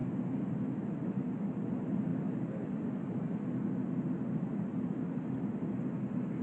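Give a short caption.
Airliner cabin noise on final approach: a steady low roar of engines and airflow heard from a passenger seat.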